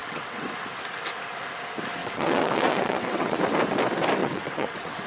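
Diesel locomotives of a CN freight train running as they approach. The sound swells much louder about two seconds in and stays up for a couple of seconds before easing off.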